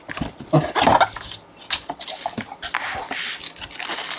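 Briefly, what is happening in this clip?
Plastic bag wrapping crinkling and rustling, with scrapes and knocks against a cardboard display box, as a full-size football helmet is pulled out of the box.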